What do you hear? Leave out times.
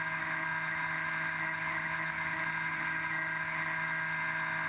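Skywalker V3 RC plane's electric motor and propeller running at a steady cruise throttle, a constant whine made of several unchanging tones. It is heard up close through a camera on the airframe.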